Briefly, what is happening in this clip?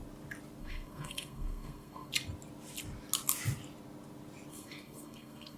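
Metal spoon scraping and clicking on a plate of rice, with chewing.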